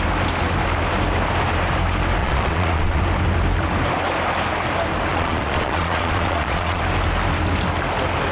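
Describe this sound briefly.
Wind rumbling on the microphone over choppy sea water sloshing and splashing against a boat's side, steady throughout.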